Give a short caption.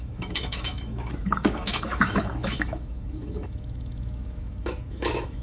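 Miniature concrete mixer being tipped by turning its handwheel: a run of small clicks and knocks from the tilting mechanism, with a few more knocks later on.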